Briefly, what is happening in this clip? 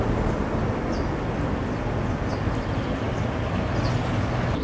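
Steady outdoor background noise: a low rumble with scattered faint, short high ticks.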